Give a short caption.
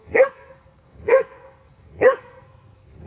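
Standard poodle barking repeatedly.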